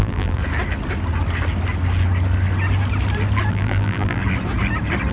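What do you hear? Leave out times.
A flock of mallard ducks calling, with many short overlapping quacks throughout, over a steady low rumble.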